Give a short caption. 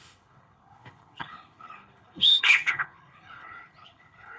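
Grey francolin calling.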